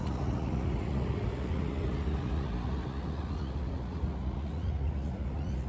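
Steady outdoor city background: a low, even rumble of road traffic.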